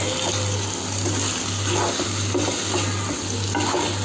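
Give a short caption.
A spatula stirring paneer, onion and capsicum in thick masala in a non-stick pan, with a steady frying sizzle and irregular scrapes and knocks of the spatula against the pan.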